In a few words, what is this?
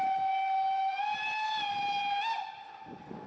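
steam whistle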